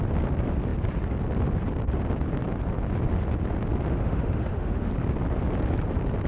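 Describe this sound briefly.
Wind rushing over the microphone of a motorcycle riding at motorway speed, with the bike's running and road noise underneath: a steady, dense rush heaviest in the low end.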